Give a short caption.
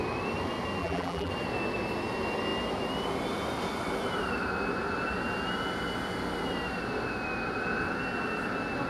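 MTR Tung Chung line A-train running, heard from inside the passenger car as a steady rumble.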